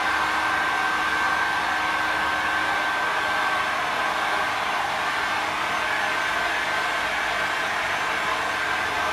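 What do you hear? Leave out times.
Electric heat gun blowing hot air steadily, a continuous rushing hiss with a faint high whine, used to dry plastic body filler quickly.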